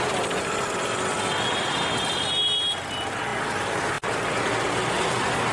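Steady outdoor street noise: road traffic and general urban hubbub, with a brief dropout about four seconds in.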